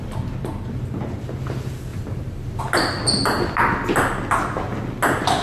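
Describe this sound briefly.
Table tennis ball clicking in a doubles rally: paddle hits and bounces on the table.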